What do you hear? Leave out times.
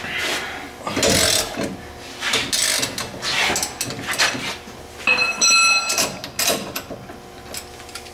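Steel hand tools and ball joint press parts clanking, scraping and rattling in irregular knocks.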